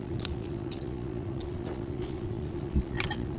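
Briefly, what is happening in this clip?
Bamboo being split and shaved with a knife: runs of quick, sharp clicks and cracks as the fibres part, with single harder knocks from a hammer tapping the knife. A faint steady hum sits underneath.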